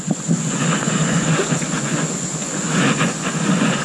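Wind rumbling on an action-camera microphone by a river, with two light handling knocks about half a second in and a faint steady high whine.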